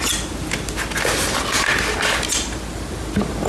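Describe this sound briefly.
Sharp scissors snipping short slits through lampshade fabric and its sticky-back plastic backing, a scatter of quiet, crisp snips and clicks.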